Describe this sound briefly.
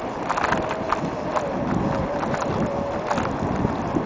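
Wind buffeting the microphone while riding a bicycle along a concrete path, with irregular knocks and rattles from the bike over the path's slab joints.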